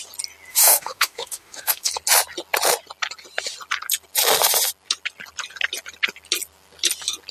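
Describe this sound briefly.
Close-up mouth sounds of eating spicy instant noodles: chewing with wet smacks and clicks, and several noisy slurps or breaths.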